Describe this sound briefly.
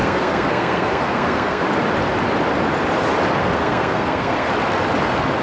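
Steady rushing noise of wind and moving river water, with no distinct engine sound standing out.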